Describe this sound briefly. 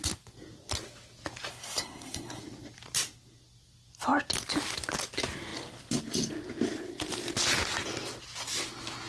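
Gloved hands handling a plastic foot-measuring gauge against a bare foot: irregular plastic clicks and taps with scratchy rubbing and crinkling of the gloves.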